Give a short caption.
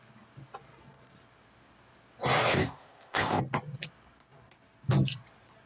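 A cardboard trading-card hanger box being handled, picked up and set down on the table: a handful of short scuffs and knocks.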